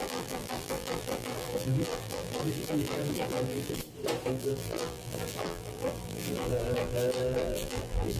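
Old treadle sewing machine running as its foot treadle is pumped: a fast, even clicking clatter, several clicks a second.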